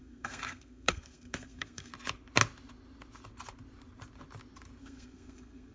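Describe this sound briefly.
Plastic food-storage containers and a snap-lock lid being handled: scattered sharp clicks and knocks of plastic as the rims are wiped and the lid pressed on and clipped shut, over a steady low hum.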